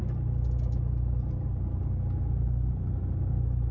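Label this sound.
truck engine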